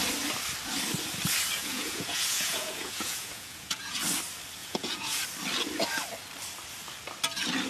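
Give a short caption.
Metal spatula scraping and stirring chopped tomatoes and green peas sizzling in a large metal wok, in many irregular strokes.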